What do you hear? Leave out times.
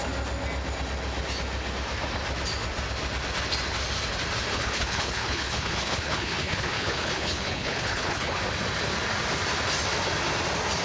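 Freight train of hopper and covered hopper cars rolling past at close range, steel wheels clattering on the rails.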